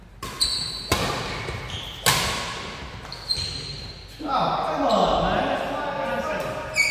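Badminton rackets striking a shuttlecock in a rally: about five sharp smacks, ringing in a large hall. Men's voices join from about four and a half seconds in.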